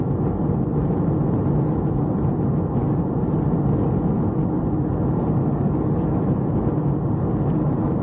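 Steady cabin noise of a Boeing 757 in flight: an even, low rumble of jet engines and rushing air, with no change throughout.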